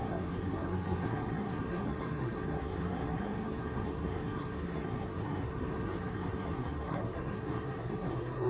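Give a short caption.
Iveco Tector 6 six-cylinder diesel of an Iveco Midirider bus with a ZF Ecomat automatic gearbox, running steadily. The uploader says this bus did not sound healthy, with a metal rattle.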